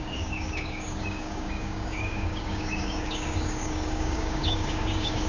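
Background birds chirping in an aviary: many short high notes and whistles, scattered and overlapping, over a steady low hum.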